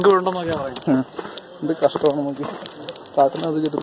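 Speech: a man talking in short phrases with brief pauses between them.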